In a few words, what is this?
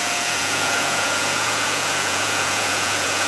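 vacuum cleaner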